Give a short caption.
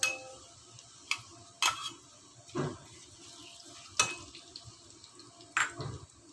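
Sliced shallots frying in a little oil in a wok.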